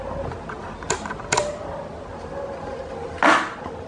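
Handling noise from fan parts being worked off-picture: two sharp clicks about a second apart, then a louder, short rustling rush near the end.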